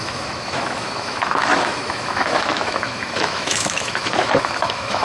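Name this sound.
footsteps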